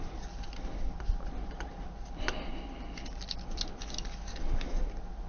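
Light clicks, taps and handling noises of fingers working a thin self-adhesive decking piece on a cutting mat and picking up a snap-off craft knife to lift its peel-off backing, with a quicker run of clicks about three to five seconds in.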